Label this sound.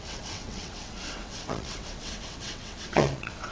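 paintbrush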